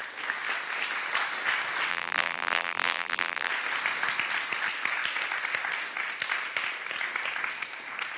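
Audience applause: many hands clapping, starting at once, holding steady, then fading out near the end.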